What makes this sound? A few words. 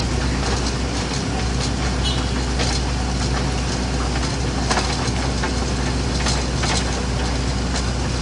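engine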